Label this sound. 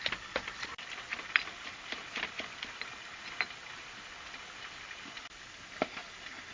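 mortar and pestle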